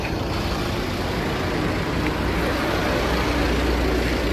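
Truck engine idling: a steady low rumble that swells slightly about three seconds in.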